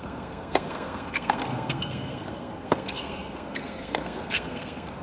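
Irregular sharp knocks, about ten over a few seconds, typical of tennis balls bouncing on the court between points, with a couple of short high squeaks and a steady stadium background.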